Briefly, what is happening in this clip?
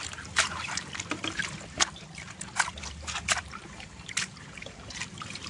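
Water trickling, dripping and splashing as green plastic colanders of gourami fry are lifted out of and dipped into basins of water.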